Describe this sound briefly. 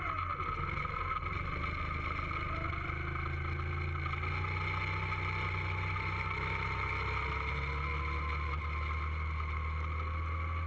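A two-seater go-kart running at speed, heard close up from a camera mounted on the kart. Its motor gives a loud, steady drone with a constant high whine, and its pitch rises and falls again and again over a continuous low rumble.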